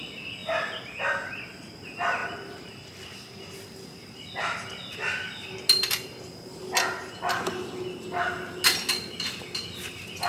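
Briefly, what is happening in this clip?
Outdoor yard sound with several bursts of quick, high, stuttering animal calls, a run of short notes at a time, and a few sharp clicks.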